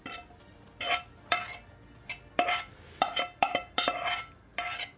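A metal spoon scraping grated, fried cauliflower out of a kadhai, with about a dozen irregular, sharp clinks of metal on metal that ring briefly.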